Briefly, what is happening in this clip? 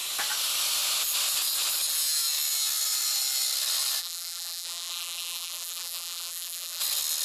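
Angle grinder with a thin cutting disc cutting through the metal casing of a microwave magnetron, a loud, steady, high grinding.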